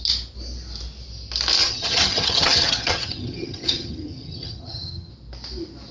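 Coloured markers and a paper sheet being handled: a sharp click near the start, a burst of clattering and rustling from about one to two and a half seconds in, then a few more single clicks.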